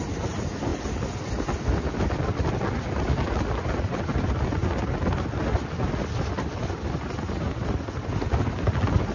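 Turbocharged car engine of a longtail racing boat running hard at speed, a loud, steady din mixed with rushing water from the wake and wind on the microphone.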